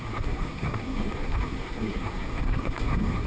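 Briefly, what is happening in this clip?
Mountain bike rolling along a gravel track: a steady low rumble of the tyres on the loose surface, with frequent small rattles and clicks from the bike.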